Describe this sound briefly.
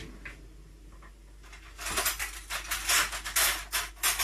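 Kitchenware being handled.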